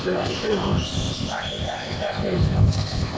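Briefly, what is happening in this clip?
Live basketball game in a large gymnasium: a basketball bouncing on the hardwood court among players' voices calling out, all echoing through the hall.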